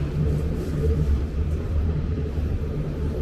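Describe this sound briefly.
Low rumble of a motor vehicle, with a steady engine hum, slowly fading as it moves away.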